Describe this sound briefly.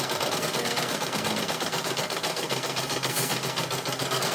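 A few short beeps from the CNY E900 embroidery machine's touchscreen.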